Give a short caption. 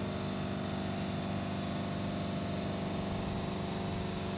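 Steady drone of running machinery: an even, engine-like low hum with a few fixed tones above it.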